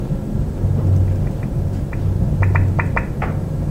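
A run of about nine short, high blips, spaced a fraction of a second apart and growing louder from about halfway in: a laptop's volume-change feedback sound as the volume is stepped up key by key. A low steady hum lies beneath.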